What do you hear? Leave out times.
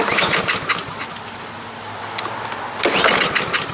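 Honda GCV160 lawn mower engine being pull-started.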